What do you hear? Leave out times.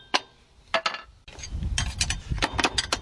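Metal-on-metal knocks and clinks as a pry bar works the front drive shaft flange off the transfer case: a run of sharp, irregular strikes.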